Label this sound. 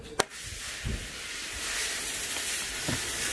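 latch clip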